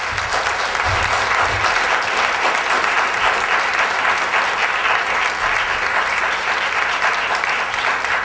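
Audience applauding, starting suddenly and keeping up a steady, dense clapping.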